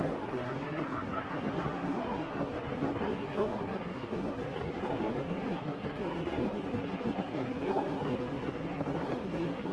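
Steady rush of wind over the microphone of a motorcycle riding at speed, with engine and road noise beneath it.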